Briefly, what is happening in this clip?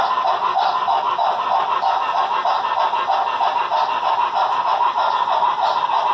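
Model train running across a truss bridge on a layout.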